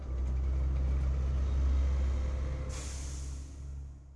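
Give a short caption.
A bus pulling in.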